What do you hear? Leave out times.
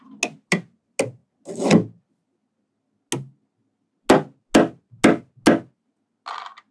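Small magnetic balls clicking and snapping together as rows and blocks of them are set onto a magnet-ball model.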